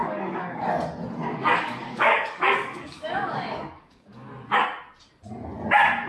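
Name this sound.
dog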